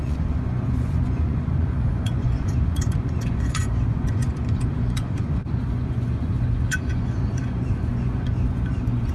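Light metal clicks and taps of rocker arms and push rods being fitted by hand into the valve area of a small lawn mower engine's cylinder head, two sharper clicks about three and a half and six and a half seconds in. A steady low hum continues in the background.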